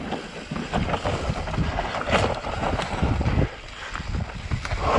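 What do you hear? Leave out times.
Mountain bike riding fast down a steep dirt and rock trail: tyres rolling over soil, roots and stones, with frequent knocks and rattles from the bike, under heavy wind noise on the microphone.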